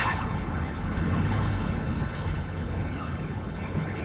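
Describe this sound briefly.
Steady low rumble of road traffic.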